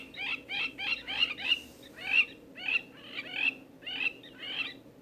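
Longclaw calling: a run of about a dozen short, sharp downward-sweeping notes, roughly two a second, that stops shortly before the end.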